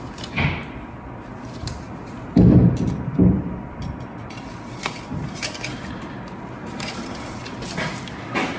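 A few scattered knocks and clicks of hands working in a tractor's engine bay as the oil dipstick is pulled and wiped with a rag to check the oil level. The loudest is a dull knock about two and a half seconds in, with a smaller one just after.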